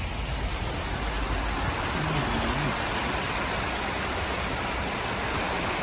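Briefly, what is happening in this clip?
Toyota Hilux pickup wading through floodwater.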